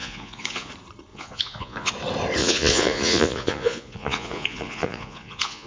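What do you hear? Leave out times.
Close-miked sounds of several people eating: chewing and mouth sounds, with chopsticks and spoons clicking against ceramic bowls and plates.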